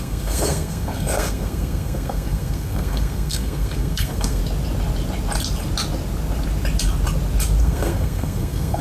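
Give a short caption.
Close-up chewing of braised pork belly: wet mouth smacks and clicks at irregular intervals.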